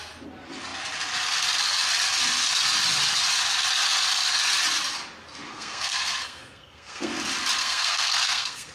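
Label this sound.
RC car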